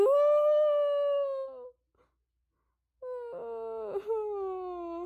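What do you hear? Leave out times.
A child's voice wailing in two long drawn-out cries, the first held steady.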